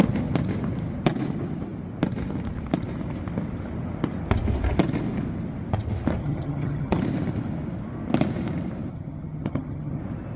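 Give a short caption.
Aerial fireworks display: an irregular string of sharp bangs from shells launching and bursting.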